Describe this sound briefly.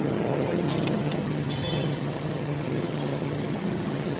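Diesel engine of a slowly shunting train running steadily, a low even drone that grows slowly fainter as the train moves away.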